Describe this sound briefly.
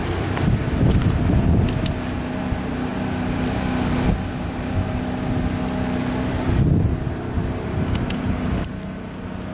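An engine running steadily, with a droning hum.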